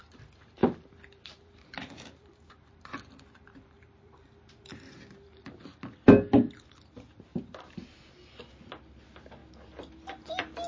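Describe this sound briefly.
Close-up eating sounds: scattered wet clicks and lip smacks from chewing crab meat.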